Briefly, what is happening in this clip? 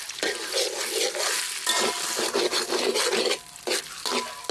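Duck eggs sizzling in hot oil in a metal wok while a metal spatula scrapes and stirs them to scramble them, with sharp clanks of the spatula against the wok.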